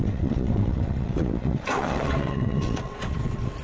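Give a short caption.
Steel fittings of a freight wagon and its narrow-gauge transporter clanging.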